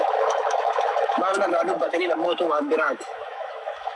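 Speech: a voice talking, thin-sounding with little bass, as over a live-stream call link, pausing briefly near the end.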